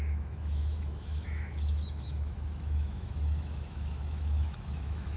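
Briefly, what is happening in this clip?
Low, gusting rumble of wind on the microphone, with a few short bird calls over it.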